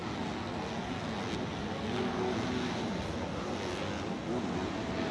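A pack of supercross dirt bikes racing, heard from high in the grandstand: several engines overlap, revving up and down in pitch.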